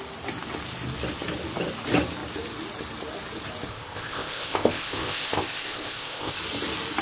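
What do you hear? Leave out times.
Sliced onions and tomatoes sizzling in hot oil in a kadhai while a wooden spatula stirs them, with occasional knocks of the spatula against the pan.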